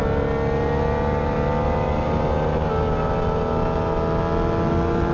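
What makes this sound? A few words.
motorcycle engine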